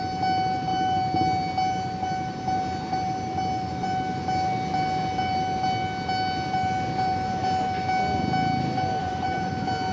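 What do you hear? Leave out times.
Railway level-crossing warning bell ringing continuously, a high steady ringing tone that pulses evenly, over the low rumble of road traffic and motorbikes.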